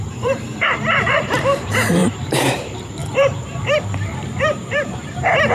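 Dogs barking: scattered single barks and short bursts, then a rapid flurry of barking near the end. A short sharp noise about two and a half seconds in.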